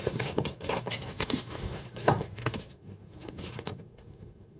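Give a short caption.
Cardboard box and packing being handled: cardboard flaps and inserts scraping and knocking, with plastic wrapping crinkling.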